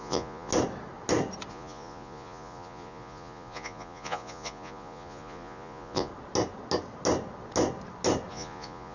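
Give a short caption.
Hammer striking a chisel set against the head of a seized, stripped Allen bolt on a Yamaha XJ900S carburettor intake flange, to shock it loose. Sharp metallic blows come in short bursts of two to six.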